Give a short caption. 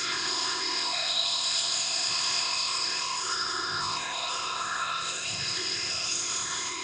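Rotary tool with a small cut-off disc grinding through the thin diecast metal panel of a model car, cutting out a rusted patch. It gives a steady whine whose pitch wavers and sags as the disc bites.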